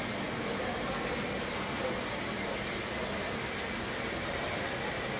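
Steady mechanical hum and hiss of a Sodick A535 CNC wire EDM machine running, an even noise with a faint low hum and no distinct knocks or changes.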